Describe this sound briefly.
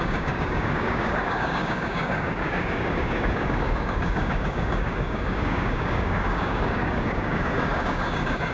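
Freight train passing close by.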